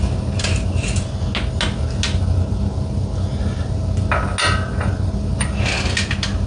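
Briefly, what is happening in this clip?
Irregular metallic clinks and clicks of hand tools and sockets being handled, metal against metal, some coming in quick little clusters, over a steady faint hum.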